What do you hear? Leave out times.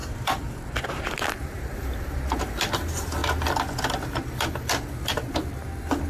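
Irregular clicks and knocks of plastic and sheet-metal parts as an Oki Pacemark 3410 printer's rear tractor feed assembly is handled and fitted into the printer frame.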